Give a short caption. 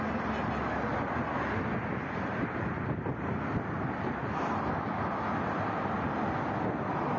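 Steady, dense road traffic: a continuous rush of tyres and engines from cars and lorries passing along a multi-lane highway below.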